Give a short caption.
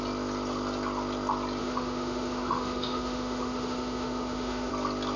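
Philips EP1200 automatic coffee machine running its rinse cycle: the water pump hums steadily while hot water runs from the spout into a glass, with light splashing and dripping.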